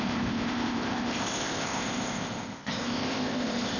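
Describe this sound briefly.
MIG welding arc sizzling steadily while a full weld bead is run on steel sculpture-kit parts.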